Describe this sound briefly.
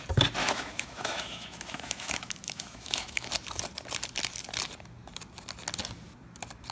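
Clear plastic wrapping around a 3D pen crinkling as it is pulled out of a cardboard box and handled.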